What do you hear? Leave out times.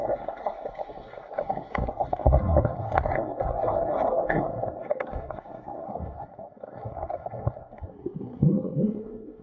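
Muffled water sloshing and gurgling with irregular low knocks, picked up by a GoPro in or at the water.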